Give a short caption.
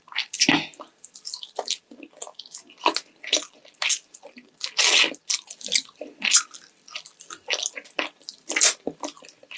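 Close-miked chewing and biting of sweet and sour chicken legs and rice: many short, irregular wet mouth sounds.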